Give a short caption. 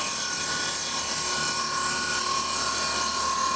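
Fly cutter in a milling machine spindle facing a series of blocks, pallet wood first and a two-part polymer block last.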